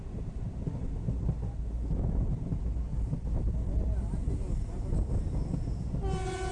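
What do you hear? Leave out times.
Passenger train running at speed, heard from an open coach door: a steady rumble of wheels with clicks over the rail joints.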